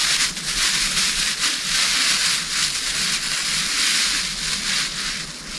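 Uneven rustling hiss that swells and fades over several seconds, dying down near the end.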